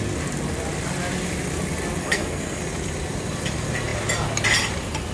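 Metal spoon and fork clinking and scraping on a plate, once about two seconds in and several times near the end. Under it runs a steady low engine rumble.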